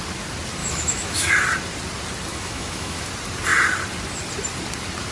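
Steady hiss of light rain, broken twice by a short noisy burst, part of a regular series about two seconds apart.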